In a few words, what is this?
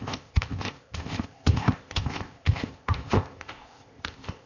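dog paw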